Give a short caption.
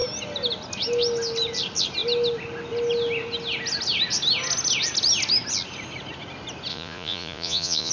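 Wild birds chirping and twittering in quick bursts throughout.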